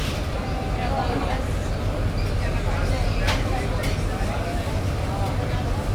Soundscapes > Indoors
Greek ferry boat third class lounge atmosphere 2m
Third-class lounge atmosphere field recording on a ferry boat in the Mediterranean Sea. Engine drone, as well as some passenger voices, can be heard in this Greek ferry boat.
atmosphere, lounge, boat, sounds